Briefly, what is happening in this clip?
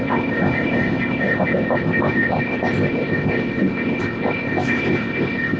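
Tank cars of a freight train rolling past, wheels clicking over the rail joints.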